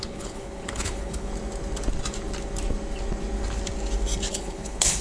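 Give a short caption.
Light, irregular clicks and taps of small plastic parts of a car instrument cluster being handled and seated.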